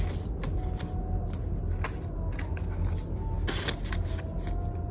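Banknotes and a plastic zip pouch being handled: crisp rustling and crinkling of paper and plastic with small clicks, over a low steady hum.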